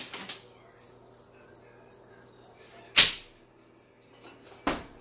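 Two sharp knocks about a second and a half apart, the first louder, with a short ring after each.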